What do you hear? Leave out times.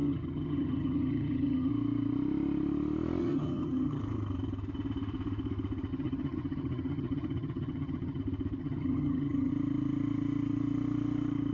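Four-stroke dirt bike engine running while being ridden.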